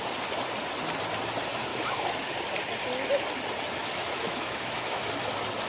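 River water running steadily over a shallow stretch of the riverbed, an even rushing sound.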